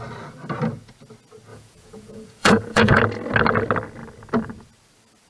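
Knocks and clatter in a canoe: two sharp knocks about two seconds in, then a couple of seconds of bumping and rattling that dies away.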